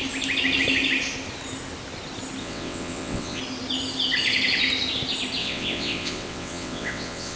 Parco del Roccolo, Parabiago, il Roccolo
il roccolo (giugno 2003)